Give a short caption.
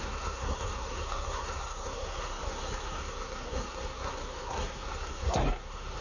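Freshly rebuilt Nissan SR20DET turbocharged inline-four idling with a fast, even low pulse.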